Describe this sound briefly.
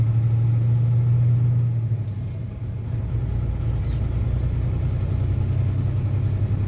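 Semi truck's diesel engine heard from inside the cab as the truck pulls away and accelerates. The engine drone dips briefly several times as it shifts up through the gears.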